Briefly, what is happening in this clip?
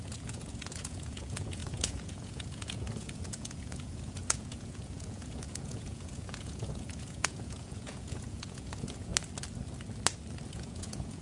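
Crackling fire: a steady low rumble with irregular sharp pops and snaps scattered through it.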